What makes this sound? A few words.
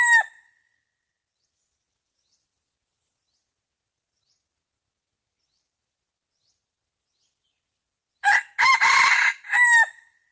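rooster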